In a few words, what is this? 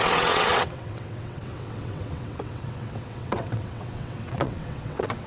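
air box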